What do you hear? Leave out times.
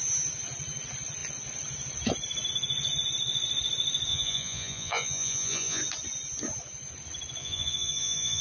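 Night-time tropical forest insects: a steady high-pitched drone with a higher chorus that swells and fades in long pulses.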